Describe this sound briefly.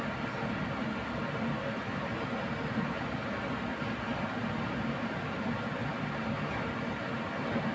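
Drilling rig machinery running steadily and loudly, a dense mechanical din with a low hum and no breaks.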